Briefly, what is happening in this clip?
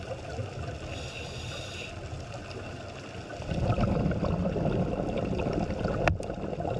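A scuba diver breathing through a regulator, heard underwater on the camera's microphone.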